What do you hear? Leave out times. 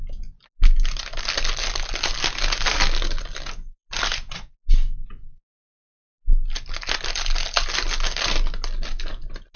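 Trading card packs being handled and stacked on a table.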